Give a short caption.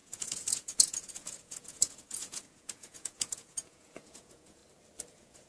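Shichimi chili pepper shaken from a small shaker bottle.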